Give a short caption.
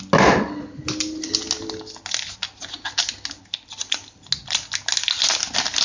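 Packaging being handled.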